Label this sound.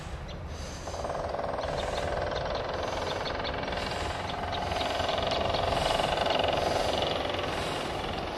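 engine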